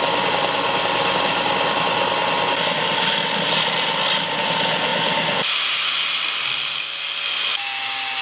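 Bench belt sander's electric motor running steadily. About five and a half seconds in, after a cut, comes an angle grinder grinding the steel blade of a large cleaver, with a thin high whine over the grinding.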